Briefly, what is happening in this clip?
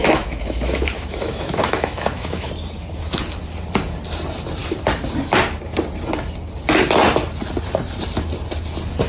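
Plastic bag wrapping rustling and crinkling as it is pulled off a tower fan's motor base, with a few sharper snaps and knocks scattered through.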